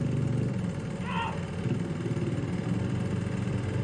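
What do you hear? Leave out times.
Single-cylinder four-stroke trail motorcycle engine running and being revved, its pitch rising and falling as the bike is ridden over dirt.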